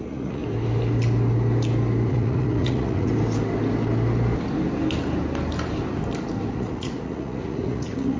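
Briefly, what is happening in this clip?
Close eating sounds of rice and curry eaten by hand: chewing and wet squishing, with small sharp clicks scattered through.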